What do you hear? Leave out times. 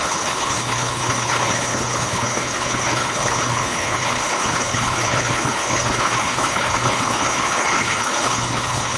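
Metal lathe running steadily under power, a low motor hum with a steady high whine, as a carbide threading tool takes a light finishing pass on a 5/16-24 left-hand thread cut in a steel drill-rod screw.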